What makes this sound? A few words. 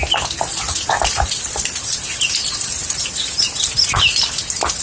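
knocks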